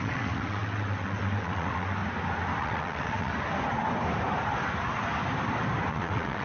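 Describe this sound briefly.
Steady road traffic noise of cars passing.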